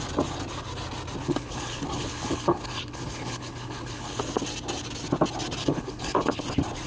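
Sanding sponge rubbed back and forth along the steel shaft of a screwdriver resting on a wooden block, making a steady scratchy rubbing. Irregular sharp clicks from the sponge knocking against the shaft and block come through it, the loudest a pair about six seconds in.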